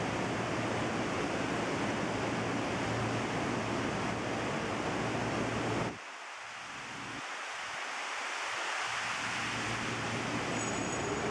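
Steady rushing of water circulating in a large aquarium tank, with a low hum underneath. The sound drops suddenly, mostly in the low end, about five and a half seconds in, then builds back over a few seconds.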